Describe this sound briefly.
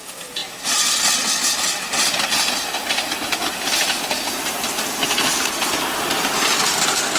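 A 5-inch gauge live-steam miniature locomotive hauling loaded passenger cars past at close range: hissing steam and rapid clicking of wheels on the track.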